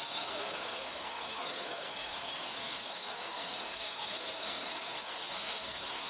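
Steady, high-pitched chorus of insects trilling in the background, with no breaks or changes.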